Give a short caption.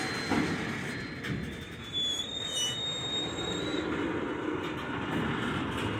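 Hopper cars of an iron ore train rolling past, with a steady rumble of wheels on rail. Short, high wheel squeals come and go throughout.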